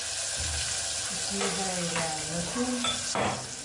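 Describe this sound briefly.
Mustard seeds and spices sizzling in hot oil in a steel pressure cooker as a tadka, a steady hiss throughout.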